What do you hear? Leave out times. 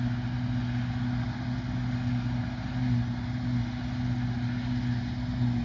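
New Holland TX68 combine harvester running steadily while cutting winter barley: a continuous low engine hum that grows slightly louder as the machine approaches.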